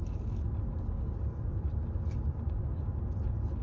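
Steady low rumble of a car running, heard inside its cabin, with a few brief crackles and rustles near the start and in the middle.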